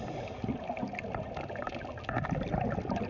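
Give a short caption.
Scuba divers' breathing heard underwater.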